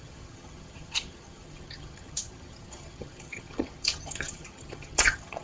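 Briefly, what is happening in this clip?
Close-miked eating of soft rainbow layer sponge cake with cream frosting.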